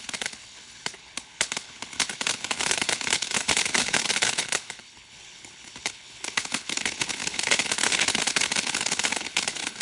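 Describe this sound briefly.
"Take A Hit" fountain firework crackling continuously with a dense, rapid spatter of small pops as it sprays sparks.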